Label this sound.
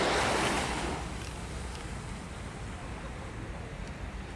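waves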